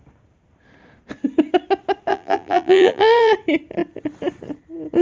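A woman laughing heartily in quick, rapid bursts, starting about one and a half seconds in, with one drawn-out higher note in the middle.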